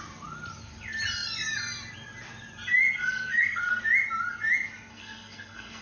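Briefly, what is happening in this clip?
Caged laughingthrush singing in bursts of loud, varied whistled phrases with short pauses between.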